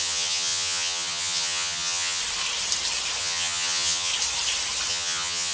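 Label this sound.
shower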